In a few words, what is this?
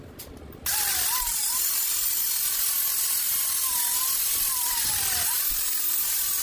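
angle grinder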